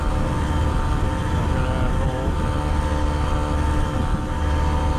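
49cc Motoped motorized bicycle engine running steadily at cruising speed, holding one even note.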